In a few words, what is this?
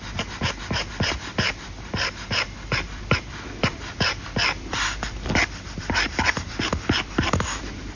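stylus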